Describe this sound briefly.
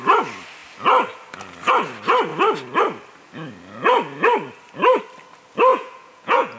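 A halvstövare hound barking over and over in quick runs of two to four barks, with short pauses between runs: baying at moose, the bark of a moose dog holding game.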